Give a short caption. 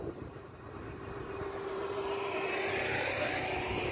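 A passing engine-driven vehicle.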